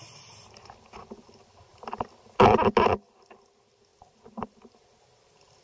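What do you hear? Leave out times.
Scuba diver breathing through a regulator, heard underwater.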